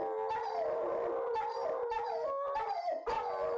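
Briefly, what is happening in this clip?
Two dogs howling together, their long wavering howls overlapping.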